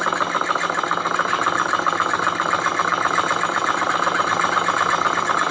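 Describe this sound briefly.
Aibecy hot-air Stirling engine with a glass cylinder, run on an alcohol burner: a fast, steady mechanical rattle from its piston, linkage and flywheel. It grows gradually louder as the engine speeds up with the glass cylinder still heating.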